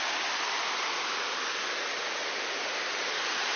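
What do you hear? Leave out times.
River rushing over rapids: a steady, unbroken rush of white water.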